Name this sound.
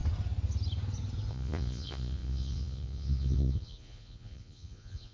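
wind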